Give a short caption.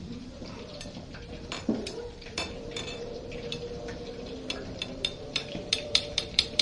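Metal spoon clinking against a black kadai while stirring chicken pieces deep-frying in oil.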